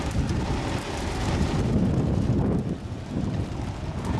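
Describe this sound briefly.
Several horses' hooves clip-clopping at a walk on a paved street as a mounted procession passes.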